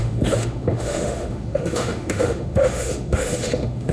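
Thick lemon-bar filling pouring from a stainless-steel mixing bowl into a glass baking dish. It is faint, with a scatter of small clicks and light scrapes about every half second from the bowl being handled over the dish.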